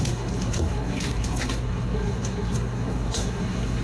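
Cooked mini bow tie pasta spooned into a pan of creamy pesto sauce: a few scattered soft wet plops and spoon clicks over a faint steady low hum.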